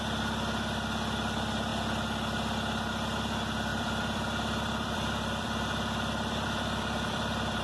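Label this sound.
tractor engine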